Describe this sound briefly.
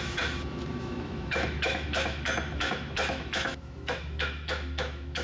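Ball peen hammer tapping on the lower steering knuckle bearing cap of a Toyota solid front axle to jar it loose.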